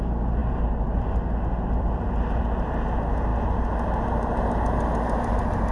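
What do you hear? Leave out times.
Steady road noise of a car driving, a rumbling hiss of tyres and engine.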